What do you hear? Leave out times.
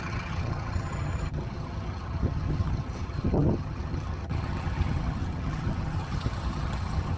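Steady low rumble of street traffic.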